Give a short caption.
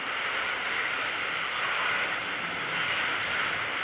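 Tank cars of a loaded oil train rolling past: a steady rumble and rush of steel wheels on the rails.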